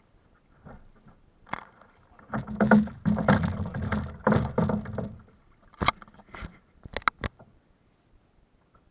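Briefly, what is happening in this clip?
Handling noise on a kayak-mounted action camera.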